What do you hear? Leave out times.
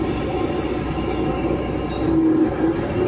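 Running noise of a KiHa 11 diesel railcar on the move, with engine hum and wheels on rail.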